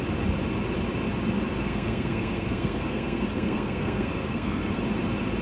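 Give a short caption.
Steady running noise of a stationary car.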